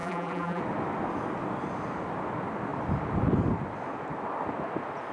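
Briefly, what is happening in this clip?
Steady outdoor city background noise, a low rumble of distant traffic.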